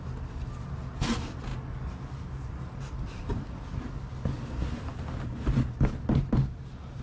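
Folded fabric and a cardboard box being handled as the fabric is packed back in: a rustle about a second in, then a quick run of four knocks and thumps about six seconds in, and a brief rustle near the end.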